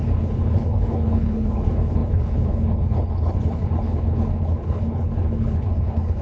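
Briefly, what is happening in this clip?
Volvo B9TL double-decker bus under way, heard from inside the lower deck: a steady low drone from its six-cylinder diesel engine mixed with road noise.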